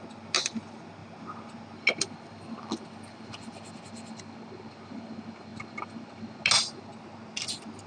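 Small, scattered clicks and taps of watch parts and tools being handled on a tabletop, with a louder short clatter about six and a half seconds in.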